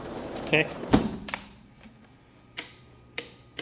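A door bumps shut just past a second in with a loud knock and a smaller second knock, cutting off the outdoor background, followed by four sharp clicks spaced about half a second apart, like footsteps on a hard floor.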